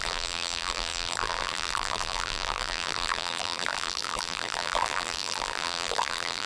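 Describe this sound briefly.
Irregular splashing and sloshing of shallow water as helmeted terrapins thrash at a bird they have grabbed.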